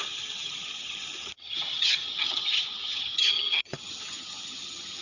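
Spice masala frying in coconut oil in a cast-iron pan: a steady sizzle, broken in the middle by a couple of seconds of a metal spatula scraping and stirring against the pan. The sound drops out abruptly twice.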